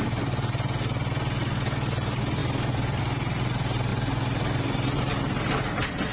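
Motorcycle engine running steadily at cruising speed, heard from on board, with a fast even pulse and a hiss of wind and road noise. The engine note eases slightly near the end.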